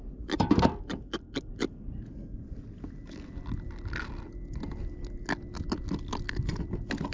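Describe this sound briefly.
Handling of a just-landed fish and tackle aboard a kayak: a run of irregular sharp clicks and knocks with some scraping, in two clusters.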